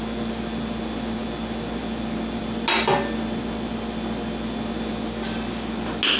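Two sharp plastic clicks near the end as the lid of a spice shaker jar is snapped shut, with a couple of softer knocks about three seconds in from the jar being shaken over a metal pot, over a steady low kitchen hum.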